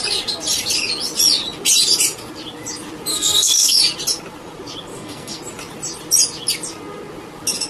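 Birds chirping in short high-pitched bursts, loudest about three and a half seconds in, over a faint steady hum.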